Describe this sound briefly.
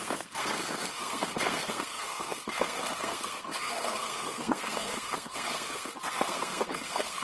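Wood lathe spinning a glued-up laminated wood cylinder while a hand-held turning tool cuts along it: a continuous scraping, hissing cut with regular light ticks.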